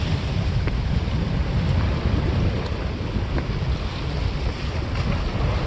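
Wind buffeting the microphone in a gusting low rumble, over the steady wash of sea water against the breakwater's granite blocks.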